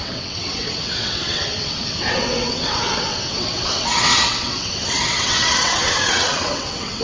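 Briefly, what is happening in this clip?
Pigs squealing in a crowded pen.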